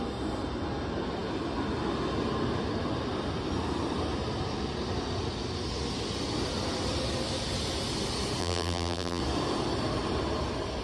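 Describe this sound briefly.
N700S Shinkansen train passing alongside the platform: a steady rumble of wheels on rail, with faint whining tones over it and the sound swelling and easing as the cars go by.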